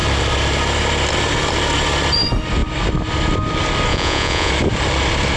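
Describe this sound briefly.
Motorcycle running along at a steady speed: a continuous engine and riding noise with no clear changes in pace.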